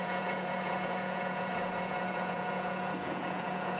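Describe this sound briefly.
Metal lathe running at 605 rpm, its headstock giving a steady low hum and a layered whine, while a turning tool cuts down the outside diameter of a 27 mm hexagon bar.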